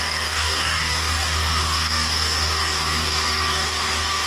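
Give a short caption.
Blade Eclipse 360 electric RC helicopter in flight, hovering and moving low.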